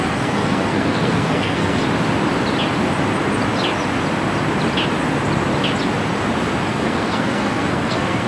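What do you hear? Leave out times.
Outdoor ambience with a steady background hiss and small birds chirping briefly and often.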